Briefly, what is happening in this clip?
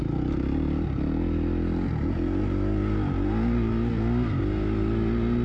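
Motocross dirt bike engine revving hard and easing off again and again as it is ridden, heard from on the bike.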